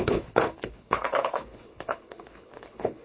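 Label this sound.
mallet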